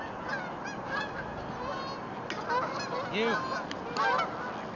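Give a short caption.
A flock of geese honking.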